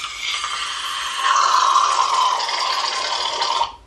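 Aerosol whipped-cream can sprayed straight into the mouth in one long continuous hiss. It grows louder about one and a half seconds in and cuts off just before the end, as the can is emptied.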